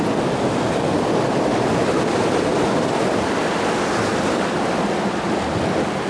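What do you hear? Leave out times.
Rushing whitewater of a river rapid heard from a drift boat running through it.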